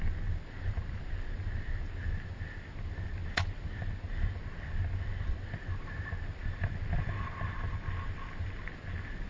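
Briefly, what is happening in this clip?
Mountain bike riding a dry dirt singletrack, recorded on a bike-mounted action camera: steady tyre, trail and rattle noise with low wind rumble.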